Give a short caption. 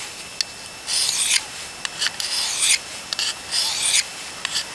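Hand-sharpening steel blades.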